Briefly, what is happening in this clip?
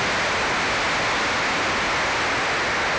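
Mini Talon RC plane in flight, heard from on board: a loud, steady rush of wind and electric motor and propeller noise, harsh and overdriven on the small onboard camera microphone.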